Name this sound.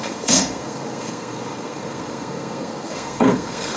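dartboard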